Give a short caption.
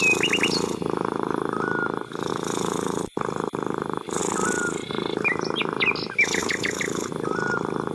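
A cat purring steadily.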